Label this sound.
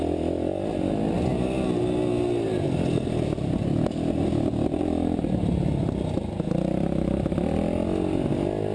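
motorcycle engine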